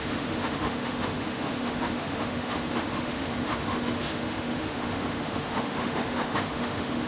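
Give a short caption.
Onoto fountain pen nib scratching across paper in short, faint strokes.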